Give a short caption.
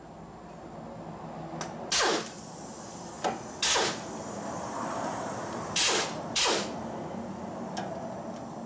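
A tool working the bolts on a Chevy Tracker's right CV shaft: about a dozen short, sharp bursts, several in quick pairs.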